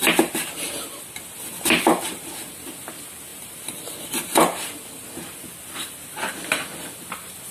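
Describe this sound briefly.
Steel chef's knife slicing a cucumber on a plastic cutting board: the blade knocks sharply on the board at irregular intervals, sometimes two strokes close together, with quieter handling of the cucumber between.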